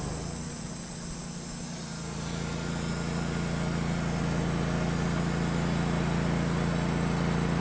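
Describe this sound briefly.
Wood-Mizer LT15 GO bandsaw mill running on its Kohler Command PRO gas engine, the band blade sawing a southern yellow pine cant.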